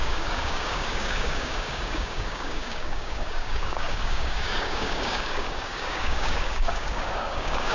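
Wind buffeting the microphone, rising and falling, over the steady wash of surf.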